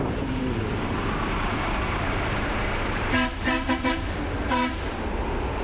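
Steady wind and engine noise from a motorcycle riding at road speed with a bus close alongside. About three and a half seconds in, a vehicle horn sounds a quick run of short toots, then one more toot a moment later.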